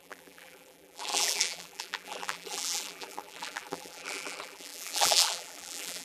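A Cardigan Welsh Corgi sniffing and snuffling hard at a wooden treat-puzzle board, several short breathy snorts with the strongest near the end. Light clicks and knocks of the sliding blocks and the board come between them.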